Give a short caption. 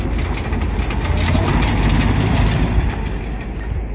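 A small 2001 Daihatsu Terios SUV's engine pulling it up a steep dirt slope under load, in two-wheel drive, mixed with heavy wind noise on the microphone.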